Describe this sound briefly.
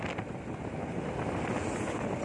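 Wind rushing and buffeting over a phone's microphone on a moving motorcycle, an uneven rumbling rush with rapid gusty flutters.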